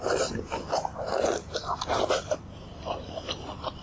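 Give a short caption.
Close-miked chewing of a mouthful of stir-fried green vegetable stems and noodles.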